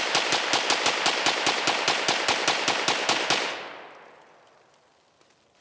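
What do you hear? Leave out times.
Small clicks of 9mm rounds being pressed into a magazine.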